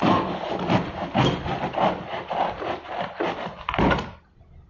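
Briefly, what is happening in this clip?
A knife scraping and slicing along packing tape on a cardboard box, with sharp knocks of the blade and hands against the cardboard.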